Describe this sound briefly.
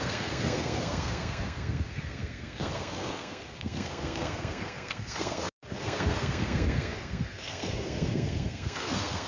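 Wind blowing across the microphone with small waves washing onto a pebbly beach.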